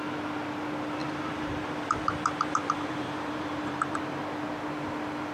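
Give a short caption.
Logitech M720 Triathlon wireless mouse clicking in a sound test of its buttons.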